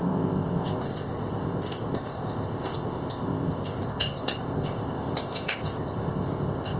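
Fork and spoon clinking against a plate while eating, a few sharp clinks, the loudest about three and a half seconds in, over a steady low background hum.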